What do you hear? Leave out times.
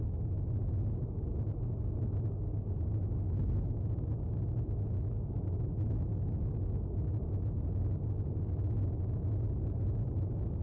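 A car driving steadily at speed on a highway: a loud, even, low rumble of road, tyre and wind noise that holds without change.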